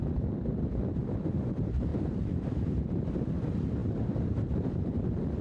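Blizzard-strength wind buffeting the microphone in a loud, steady low rumble, over rough surf breaking on a rocky shore.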